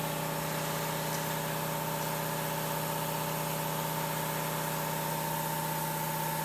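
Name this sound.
machine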